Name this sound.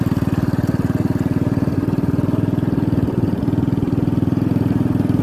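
motorcycle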